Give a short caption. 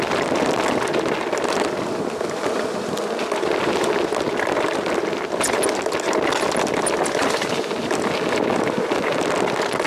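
Downhill mountain bike rolling fast over a loose gravel trail. The tyres make a continuous crunching hiss, with frequent rattles and knocks from the bike over stones and bumps.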